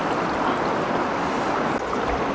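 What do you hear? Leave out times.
Steady rush of flowing river water.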